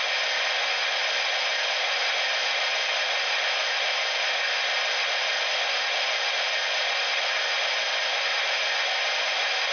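O-gauge model of a Pennsylvania Railroad S-2 steam turbine locomotive giving off a steady, even hiss from its sound system, with no chuffing beat.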